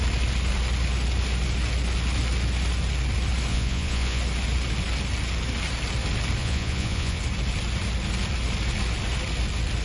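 Car cabin noise at motorway speed in heavy rain: a steady low road rumble with the hiss of rain and tyre spray on the windscreen.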